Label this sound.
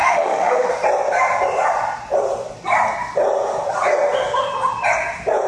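dog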